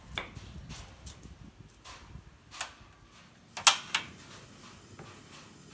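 A portable gas stove's ignition knob clicking sharply twice, lighting the burner, after a few faint scattered ticks and knocks.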